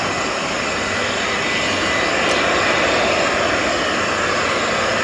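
Boeing 787-9 Dreamliner's turbofan engines at approach power as the airliner comes in to land, a steady jet rumble with a thin high whine, swelling slightly midway.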